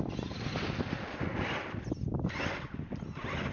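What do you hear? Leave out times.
Traxxas Summit electric RC truck's motor and gearing whining, the pitch rising and falling with the throttle.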